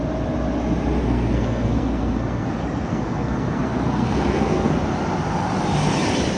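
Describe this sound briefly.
A car driving past on an asphalt road.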